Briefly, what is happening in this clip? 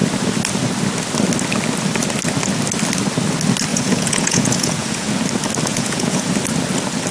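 Wood campfire crackling: irregular sharp pops and snaps from the burning logs over a faint, steady low rush.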